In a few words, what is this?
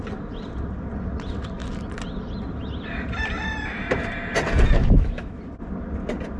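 rooster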